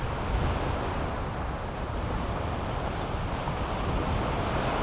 Soundscapes > Nature
WATRSurf-Gulf of Mexico Sunrise at Perdido Pass, Medium Size Breaking Waves QCF Gulf Shores Alabama Sony M10
Sunrise at Perdido Pass Beach, 40 feet from Shore, early morning surf, breaking waves, medium surf.
beach, seaside, surf